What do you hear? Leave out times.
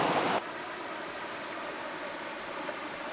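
Stream water rushing over rocks in a loud, steady wash.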